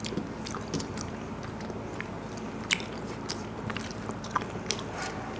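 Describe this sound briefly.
A person eating close to the microphone: biting and chewing mouthfuls of rice and vegetable curry, with many short wet clicks and smacks of the mouth over a faint steady hum.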